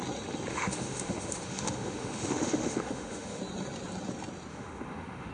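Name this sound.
room noise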